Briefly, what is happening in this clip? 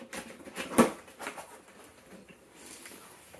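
Cardboard box being opened by hand: scraping and rustling of cardboard and packing, broken by short knocks and clicks.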